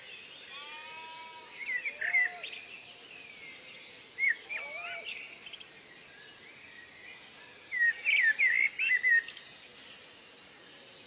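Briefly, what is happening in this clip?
Songbirds singing in a forest ambience.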